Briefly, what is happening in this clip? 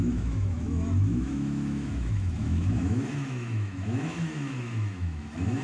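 Peugeot 106 Rallye 1.3 Group N car's four-cylinder petrol engine idling.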